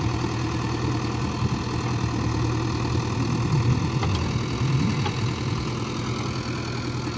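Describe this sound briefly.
Diesel engine of a JCB 3DX backhoe loader running while it loads soil into a tractor trolley, with a Mahindra tractor's diesel engine idling alongside.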